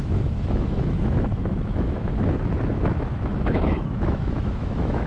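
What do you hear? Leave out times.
Loud wind buffeting the microphone of a camera on a moving motorbike: a steady, heavy rumble.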